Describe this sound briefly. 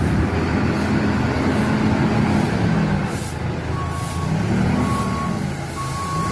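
Tata Hitachi Shinrai Prime backhoe loader's diesel engine revving up and down as it works its loader bucket.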